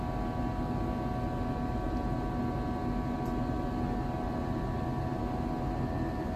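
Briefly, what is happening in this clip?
Airbus A321's IAE V2500 turbofan at climb power, heard through the cabin wall from a window seat just ahead of the engine. The sound is a steady, loud rush with several steady whining tones over it.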